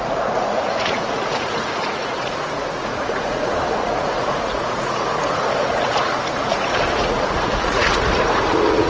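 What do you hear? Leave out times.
Spring ice drift on a river: a steady hiss of fast meltwater carrying broken ice floes.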